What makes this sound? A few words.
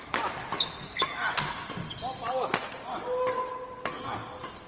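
badminton racket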